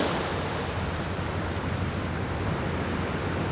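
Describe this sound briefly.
Ocean surf washing up a sandy beach, with wind on the microphone.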